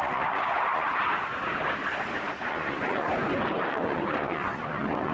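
Jet noise from an Aero L-159 ALCA light combat jet flying past in a display, a loud steady rush.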